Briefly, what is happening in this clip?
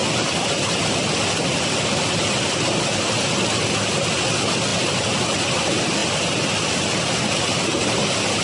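Steady, loud rush of fast-flowing water from a mountain river or waterfall, even throughout.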